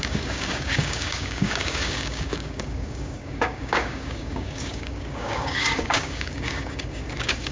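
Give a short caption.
Hands unpacking a cardboard box: packing tape and flaps pulled open, crumpled packing paper and plastic wrap rustling and crinkling, with scattered sharp knocks as the metal skimmer parts are lifted out and set on a steel bench. A steady low hum runs underneath.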